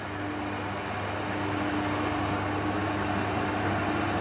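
Trotec TTK 75 E dehumidifier running just after being switched on: its fan blowing with a steady low hum that builds over the first two seconds and then holds. The owner takes the hum for the compressor actually starting, on a unit bought because its compressor would not start.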